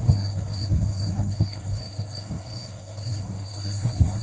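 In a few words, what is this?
footsteps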